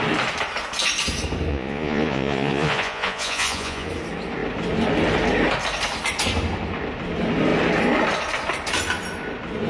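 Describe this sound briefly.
Glass bottles breaking and crunching as a heavy ball rolls across brick paving into a stack of paint-filled bottles.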